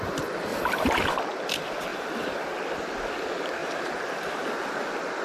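River current flowing steadily with a continuous rushing wash. About a second in comes a brief louder rustle, and just after it a single sharp click.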